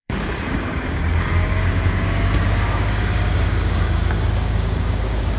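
After a brief silence, a large SUV's engine runs steadily with a low hum as it slowly tows a trailer-mounted swingblade sawmill across gravel.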